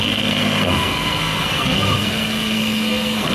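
Prusa i3 MK3S 3D printer printing: its stepper motors whine in low steady tones that change pitch every second or so as the print head moves, over the steady whir of its cooling fans.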